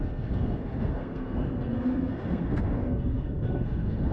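Traffic rumbling across the bridge overhead: a loud, steady rumble with a wavering low hum and a few faint clacks.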